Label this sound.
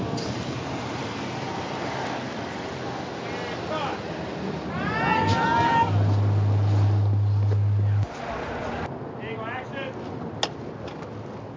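SUV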